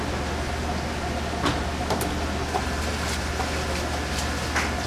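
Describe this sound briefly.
Steady low hum and background noise of a fish market.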